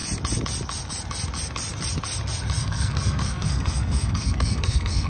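Trigger spray bottle of Meguiar's Hot Rims wheel and tire cleaner being pumped rapidly onto a car wheel. It makes a fast run of short hissing squirts, about five a second.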